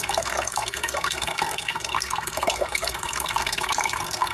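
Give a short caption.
A thin stream of tap water left running to keep the pipes from freezing, trickling steadily into a water-filled basin with a constant light splashing.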